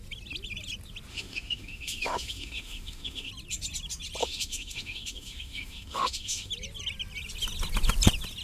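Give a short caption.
A flock of twenty-day-old country chicken chicks peeping continuously in a high, dense chatter while pecking at the ground, with scattered short, sharp sounds lower down.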